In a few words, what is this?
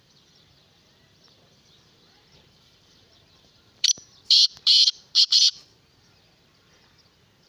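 francolin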